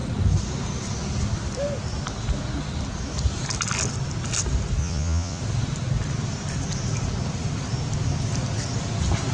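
A macaque crunching on a square cracker, with a few short crisp crunches about four seconds in, over a steady low rumble and a low thump near the start.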